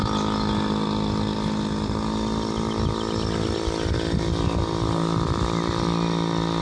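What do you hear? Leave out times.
Small engine of a child's Yamaha mini dirt bike running at a steady pace, fading as the bike rides away.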